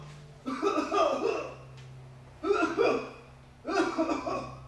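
A person's voice in three short bursts, over a steady low hum.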